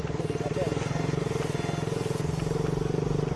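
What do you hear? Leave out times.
KTM RC sports bike's single-cylinder engine running under way on a rough dirt road.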